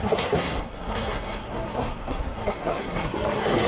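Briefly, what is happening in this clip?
Diesel-hydraulic DE10 locomotive and 12-series passenger coaches passing close by, wheels clattering over the rail joints.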